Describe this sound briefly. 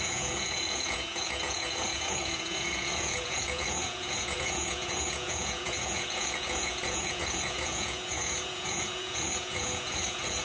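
Electric hand mixer running at a steady speed, its twin beaters whirring as they whip a white mixture in a glass bowl into a thick foam.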